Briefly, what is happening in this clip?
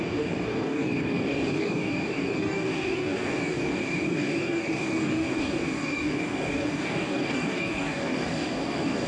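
Moscow metro Moskva-2020 (81-775/776/777) train pulling into the station, a steady running rumble with a motor whine that slowly slides in pitch.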